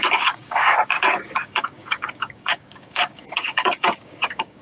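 Screwdriver working a screw out of a foot on the back of a 1990 Soviet C1-93 oscilloscope's case, breaking the red seal over the screw head. It makes a run of irregular sharp clicks and short scrapes, with a brief scraping stretch about a second in.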